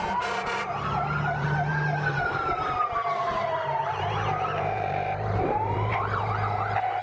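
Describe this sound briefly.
Several emergency-vehicle sirens sounding at once from passing fire trucks and an ambulance.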